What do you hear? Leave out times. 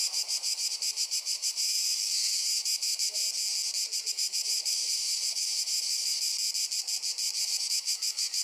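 A dense, unbroken chorus of summer insects: a rapid, even pulsing shrill, high in pitch, going on steadily throughout.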